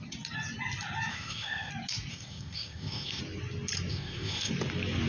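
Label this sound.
rooster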